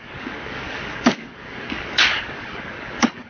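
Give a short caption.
Hand wood chisel cutting a hinge recess into a wooden board: sharp knocks and scrapes.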